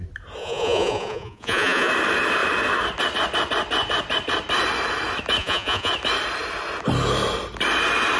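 A tuba player blowing a lip-flexibility study as breath alone, without buzzing a note: a breath in, then a steady hiss of air broken into quick tongued pulses. A second breath is taken about six and a half seconds in, then the tongued air goes on.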